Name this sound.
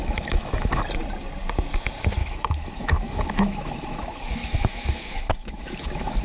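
scuba regulator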